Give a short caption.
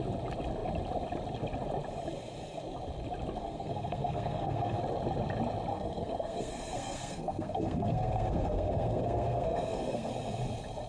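Muffled underwater sound of a scuba diver breathing through a regulator.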